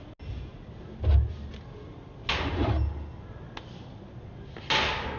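Metal spray-paint cans being handled: a few short clunks and clatters as cans come off a shelf and go into a wire shopping cart, the loudest near the end.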